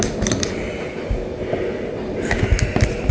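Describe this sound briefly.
Small metal clicks and taps from chrome wrench sockets being handled and fitted on an extension bar. The clicks are irregular.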